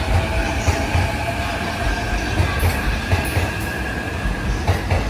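JR E531 series electric multiple unit running past a station platform: a low rumble of wheels on rail with a steady whine over it, and a few sharp clacks near the end.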